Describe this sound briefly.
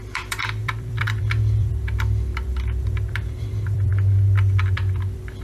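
Scattered light clicks and taps from hands handling a chainsaw's bar nuts and plastic clutch cover.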